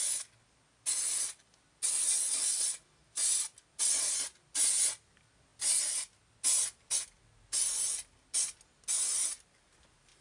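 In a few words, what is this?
spray can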